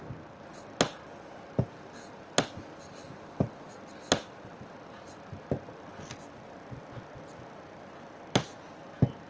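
Sharp, irregular clicks of a stylus tapping down on a writing tablet as strokes are written, about a dozen spaced half a second to two seconds apart.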